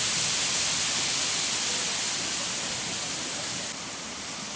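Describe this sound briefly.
Steady rushing noise of the thunderstorm outdoors.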